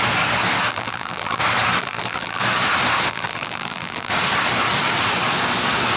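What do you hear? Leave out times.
Model trains running around a layout: a steady whirr of small electric motors and the rapid clicking of wheels over the rail joints, with a faint steady low hum beneath.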